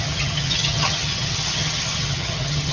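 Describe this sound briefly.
Water poured from a watering can into a hot pot over a wood fire, hissing and sizzling as it boils off into clouds of steam, with a few short crackles.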